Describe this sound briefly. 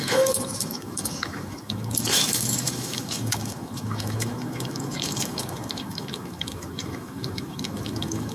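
Small dog chewing and crunching food eaten from a hand, in faint irregular clicks with a few sharper snaps; the dog has a growth on its gums.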